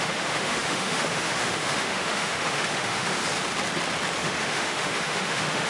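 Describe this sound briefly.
Steady rain falling on a car's roof and windows, heard from inside the cabin as an even hiss.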